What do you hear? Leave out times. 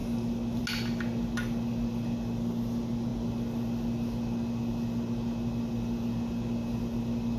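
Steady low hum, with a few light metal clicks of a hand wrench working on an engine's chain sprocket bolt.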